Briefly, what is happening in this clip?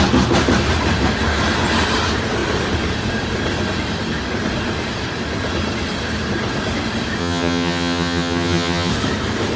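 Loaded coal hopper cars rolling past, steel wheels clacking over rail joints above a steady rumble.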